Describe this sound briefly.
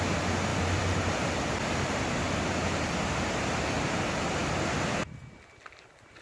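Loud, steady rush of a river pouring over a rocky cascade.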